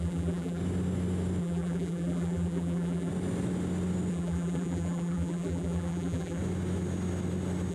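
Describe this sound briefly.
Cabin noise of a DHC8-Q400 turboprop in its climb after takeoff, heard from beside the engine: the steady low drone of its six-bladed propellers, with a thin high whine above it.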